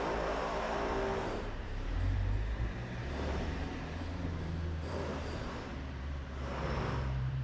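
A motor vehicle's engine running with a low, steady hum, joined by soft hissing swells that come back about every second and a half.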